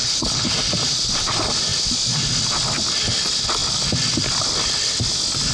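Footsteps of hikers crunching and scuffing irregularly over a rocky, gravelly trail, with a steady high-pitched drone of insects behind.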